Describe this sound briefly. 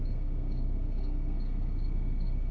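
Car engine idling, heard from inside the cabin as a steady low hum.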